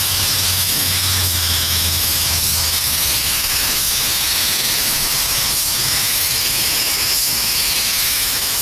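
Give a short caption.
Siphon-feed compressed-air spray gun hissing as it sprays epoxy paint, in long passes. The hiss cuts off briefly several times.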